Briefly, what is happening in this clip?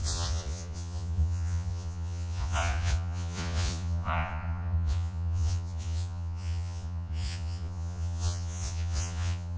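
Steady low rumble of wind on the microphone in an open field.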